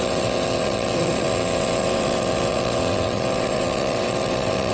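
Electric compressor nebulizer running with a steady motor hum, misting medication into a face mask during a breathing treatment for asthma.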